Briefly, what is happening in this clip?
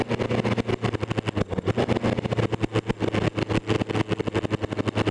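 Motorcycle engine running at cruising speed under heavy wind rush on the microphone.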